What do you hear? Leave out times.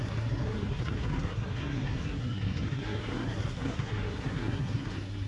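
Wind rushing over the microphone with the rumble of mountain bike tyres rolling fast on a dirt trail, steady and loud, with a few brief knocks from bumps.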